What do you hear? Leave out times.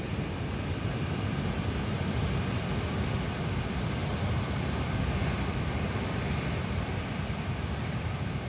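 Steady noise of heavy surf breaking against rocky cliffs, with wind buffeting the microphone.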